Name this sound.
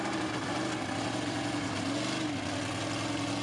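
truck engine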